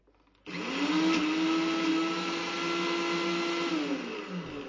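Small personal blender blending ginger and garlic into a paste: the motor starts abruptly a little under a second in, spins up quickly, runs at a steady high whir for about three seconds, then winds down with a falling pitch.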